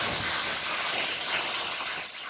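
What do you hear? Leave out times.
Giessbach Falls waterfall cascading over rocks: a steady, loud rush of falling water.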